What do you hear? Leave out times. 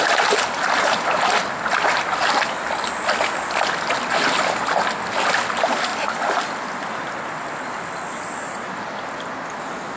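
A dog splashing as it wades and paddles in a stream, in irregular bursts of splashes with quieter gaps between.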